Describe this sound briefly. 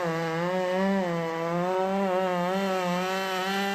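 Husqvarna 550 XP two-stroke chainsaw with a modified muffler, run at high revs while it cuts through a large log.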